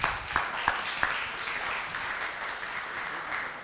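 Audience applauding, with a few louder, sharper single claps close to the microphone in the first second or so.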